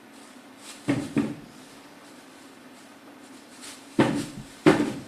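Two pairs of sharp knocks against a tabletop, the first pair about a second in and the second about four seconds in, each dying away quickly.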